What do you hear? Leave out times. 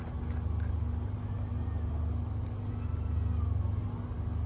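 Steady low mechanical rumble with a constant hum, like a nearby motor running, with scattered small clicks of pebbles and a plastic toy excavator knocking on concrete.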